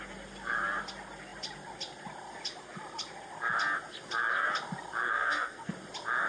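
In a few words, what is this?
bird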